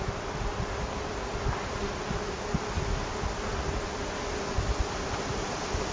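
Wasps buzzing at their paper nest: a steady hum over a faint outdoor hiss.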